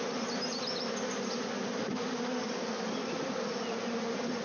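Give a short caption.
A honey bee swarm humming steadily, a dense, even buzz from thousands of bees crawling into their new hive.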